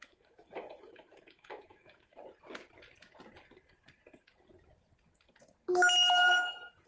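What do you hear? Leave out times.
Rain dripping and pattering in irregular ticks.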